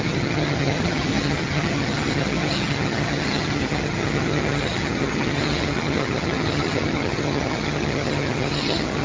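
Steady rushing of river water, with wind buffeting the microphone and a few brief higher hisses.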